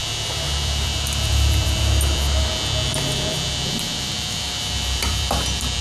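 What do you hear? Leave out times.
Hands handling metal parts of an old Hutchens sander on a workbench.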